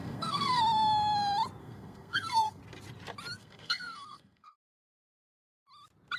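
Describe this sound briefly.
Dog whining in a string of high calls that slide down in pitch, with a few short yips among them.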